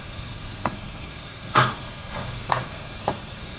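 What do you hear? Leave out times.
Glass storage jars with wooden lids being moved and set down on a wooden tray: a series of short, light knocks and clinks, about seven in all, some in quick succession.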